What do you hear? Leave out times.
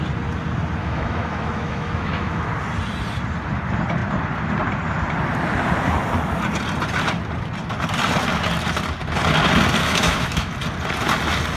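Caterpillar track hoe's diesel engine running steadily while it tears into a house.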